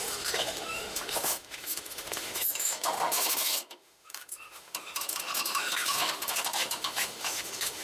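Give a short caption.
Scattered clicks and knocks of hands and tools working on the underside of the truck.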